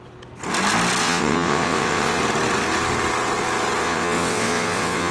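A model airplane's glow-fuel engine starts up about half a second in and keeps running at idle, a loud steady buzz whose pitch wavers slightly.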